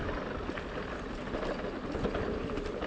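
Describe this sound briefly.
Mountain bike riding down a dirt singletrack: tyres rolling over dirt and roots, the bike rattling with scattered clicks and knocks, and wind rushing over the camera microphone.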